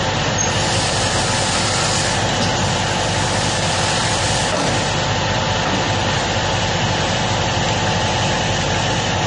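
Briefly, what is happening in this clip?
Stationary Stoneblower track-maintenance machine's diesel engine running steadily.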